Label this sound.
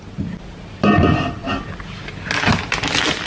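kitchenware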